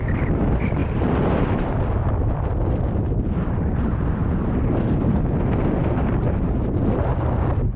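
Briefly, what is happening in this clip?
Loud, steady wind buffeting an action camera's microphone during a fast downhill ride, mixed with a snowboard scraping over groomed snow, swelling and easing as the board turns.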